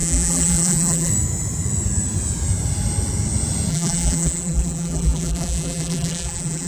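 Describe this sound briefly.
Align T-Rex 150 micro RC helicopter flying: its electric motor and rotor give a steady high whine over a lower hum.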